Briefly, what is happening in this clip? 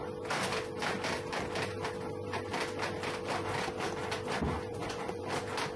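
Irregular light clicks and knocks from a ski with boots clamped in a damper binding plate being handled on a wooden floor.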